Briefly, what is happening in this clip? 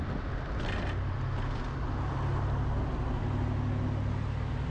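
Road traffic on a busy street: a steady rumble and hiss of passing cars and trucks, with a few brief clicks.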